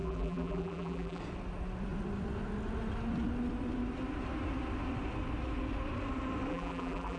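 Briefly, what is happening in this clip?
Bicycle rolling along an asphalt road: a steady pitched hum that rises and falls slightly with speed, over low wind rumble on the microphone.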